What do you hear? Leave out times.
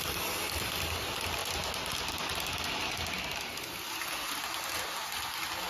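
N gauge model diesel locomotive running along the track with its train of cars: a steady hissing whir from the small motor and the wheels on the rails, with fine rapid clicking.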